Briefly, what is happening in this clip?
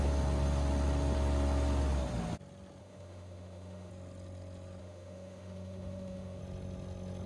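Small outboard motor running steadily with the boat under way.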